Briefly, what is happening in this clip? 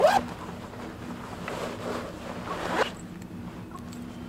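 Zipper on a jacket being pulled in four short rasping strokes.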